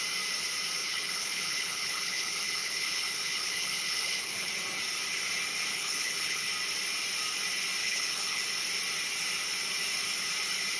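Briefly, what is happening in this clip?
Sawmill band saw running and ripping through logs, a steady high-pitched hiss and whine.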